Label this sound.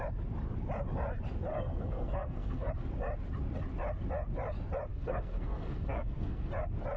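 dog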